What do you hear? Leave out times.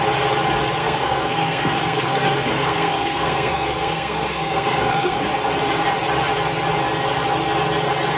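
Electric sheep shears running with a steady hum while the handpiece clips fleece from a sheep.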